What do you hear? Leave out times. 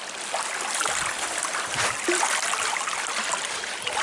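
Small waves lapping on a gravel lakeshore.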